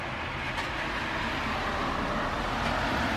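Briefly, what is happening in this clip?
Road traffic: a steady low rumble.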